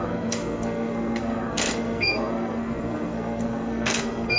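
Camera shutter clicking as studio flash shots are taken: two sharp clicks, about two seconds in and again near four seconds, with fainter clicks between. Each sharp click is followed a moment later by a short high beep, over a steady low hum.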